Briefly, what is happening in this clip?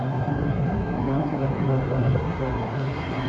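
An LA Metro Kinkisharyo P3010 light-rail train standing at the platform with its doors open, its onboard equipment giving a steady low hum.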